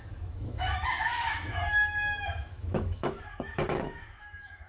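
A rooster crowing once, a call of about two seconds. Near the end come a few sharp knocks as the metal torque drive part is set down on the table.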